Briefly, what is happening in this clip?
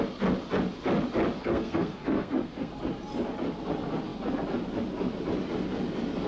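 Steam locomotive chuffing.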